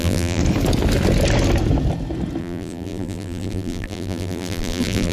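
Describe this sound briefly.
Mountain bikes rolling past over a grassy dirt track, with tyre noise and the rattle of chains and freewheels.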